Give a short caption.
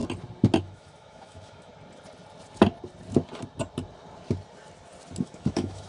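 Metal motorcycle fork parts being handled and worked by hand.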